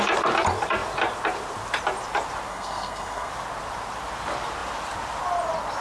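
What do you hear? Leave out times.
Lister LR1 single-cylinder air-cooled diesel engine being shut down.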